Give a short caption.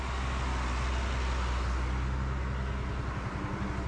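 Yamaha MT-15 motorcycle's single-cylinder engine running steadily under way.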